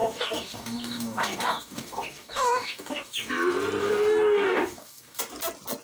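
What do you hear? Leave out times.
Aseel chickens and their chicks clucking and cheeping, with short calls one after another.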